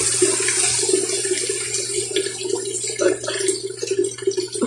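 Water running steadily into a basin, with a few faint ticks over it.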